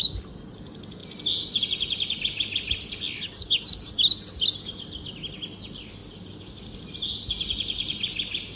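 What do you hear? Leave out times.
A songbird singing.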